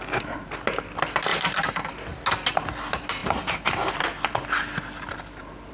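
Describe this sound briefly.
Handling noise.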